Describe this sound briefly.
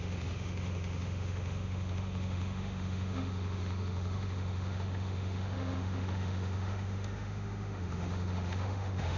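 Heavy diesel engine of earth-moving machinery running steadily.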